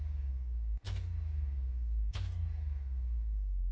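Edited cinematic boom hits: three sharp cracks, at the start, about a second in and a little past two seconds, each followed by a deep held bass rumble. The last one fades away near the end.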